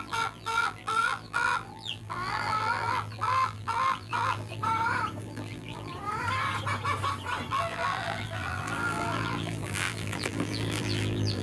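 Chickens clucking: a quick run of clucks, then longer wavering calls. A low engine hum comes up near the end.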